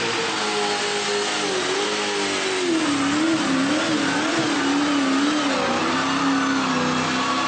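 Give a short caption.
A 1,000-horsepower drift car doing donuts, its engine held high in the revs with the pitch wavering as the throttle is worked, over the hiss of rear tyres spinning and smoking on asphalt.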